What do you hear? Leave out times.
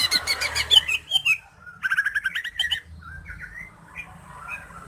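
Greater green leafbird (cucak ijo) male singing.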